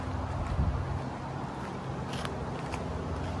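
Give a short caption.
Steady freeway traffic noise, with scattered footsteps and small knocks from walking across a yard.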